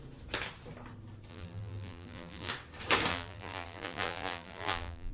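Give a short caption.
Paper packaging rustling and crinkling as it is handled, in short bursts.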